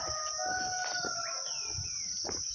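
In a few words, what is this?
rooster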